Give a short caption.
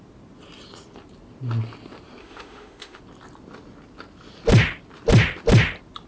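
Close-miked chewing and eating of char kway teow, stir-fried flat rice noodles: wet mouth sounds and small clicks.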